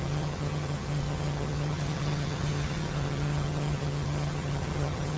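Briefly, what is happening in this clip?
Steady electrical mains hum, a low buzz with a stack of even overtones, over faint hiss.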